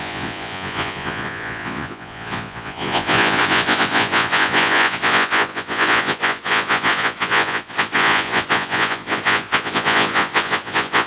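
TNT 'Short Stack' fountain firework burning with a steady hiss of spraying sparks. About three seconds in it breaks into a much louder, dense, rapid crackling that goes on.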